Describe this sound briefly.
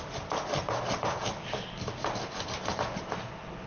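A large knife blade worked in quick repeated scraping strokes, with sharp clicks among them.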